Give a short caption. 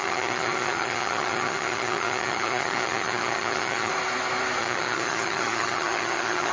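Large wet/dry vacuum sucking out a clogged kitchen sink drain.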